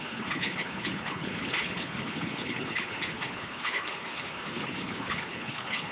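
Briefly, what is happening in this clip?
Steady machinery noise with a faint constant high whine, broken by irregular sharp metallic clicks and clinks of hand tools at an aircraft nose wheel.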